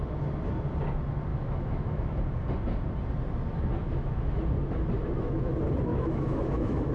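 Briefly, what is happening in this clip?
Hakone Tozan Railway electric train running, heard from inside the carriage: a steady rumble of wheels on rails with some clickety-clack. A few short steady hums come and go along the way.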